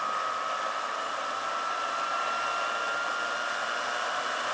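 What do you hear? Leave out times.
The electric motor and main rotor (2.65 m across) of a large scale-model Hughes 500 helicopter spooling up on the ground.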